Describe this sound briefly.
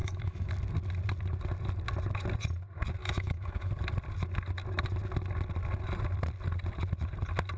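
Mountain bike riding fast down a dirt trail: steady low rumble of wind and vibration on a bike-mounted camera's microphone, with frequent knocks and rattles as the bike goes over bumps.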